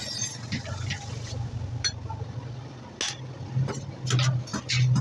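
Blacksmith's steel tools (tongs, hammer and a forged chisel) clinking and tapping against each other and the anvil as they are handled and set down: about ten sharp, irregular clinks. A low steady hum runs underneath.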